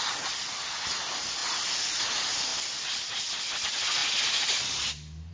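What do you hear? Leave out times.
Compressed air hissing out of a rubber air hose at its brass fitting.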